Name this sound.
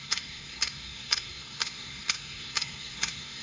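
fuel pump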